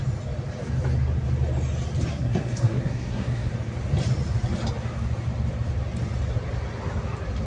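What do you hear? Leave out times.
Bus engine running as the bus drives along, heard inside the passenger cabin as a steady low drone with small rattles and clicks.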